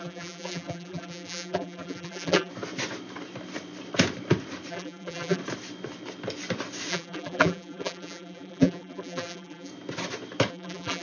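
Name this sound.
kneading dough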